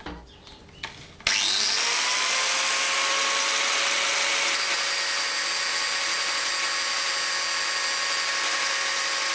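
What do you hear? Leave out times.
Short bursts and handling noises.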